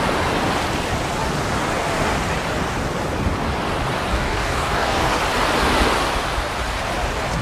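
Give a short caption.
Ocean surf washing onto a sandy beach.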